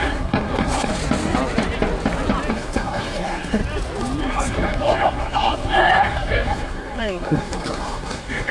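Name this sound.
voices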